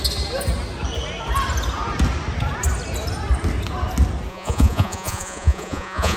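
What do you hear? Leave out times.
Basketballs bouncing on a hardwood court in a large, echoing sports hall, with players' and onlookers' voices mixed in.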